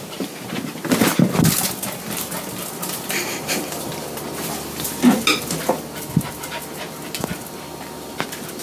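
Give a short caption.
Welsh Corgi puppy panting, with scattered short clicks and knocks.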